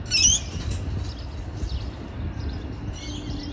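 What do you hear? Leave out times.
Small birds chirping repeatedly over a steady low outdoor rumble.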